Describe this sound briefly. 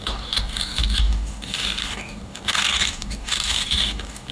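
Metal melon baller scooping balls out of a firm peeled peach: crisp scraping and crunching of the flesh in two stretches, with a few sharp light knocks between them.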